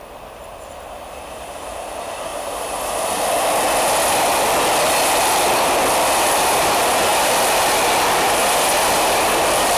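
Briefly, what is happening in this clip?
Push-pull passenger train of M4 coaches propelled by SNCB class 21 electric locomotive 2137, approaching and passing through a station.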